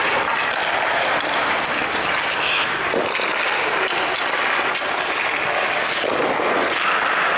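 Ice hockey practice on the rink: skate blades scraping the ice close by, with a scatter of sharp cracks from sticks striking pucks and pucks hitting the boards.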